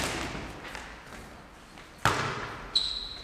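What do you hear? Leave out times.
Futnet ball bouncing on the wooden hall floor and being kicked: four sharp hits, each echoing in the large hall.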